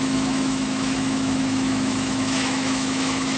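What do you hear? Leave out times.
Fire pump engine running steadily at constant speed, with the hiss of water jets from fire hoses; the mix of engine hum and spray shifts a few times.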